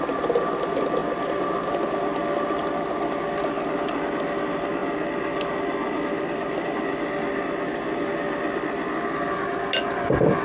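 Breville compressor ice cream maker running and churning the custard: a steady mechanical hum with several held tones. A few knocks and a low thump near the end.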